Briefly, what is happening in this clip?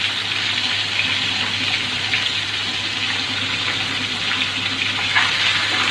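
Rohu fish steaks sizzling steadily as they fry in hot oil in a pan, with a few short clicks along the way.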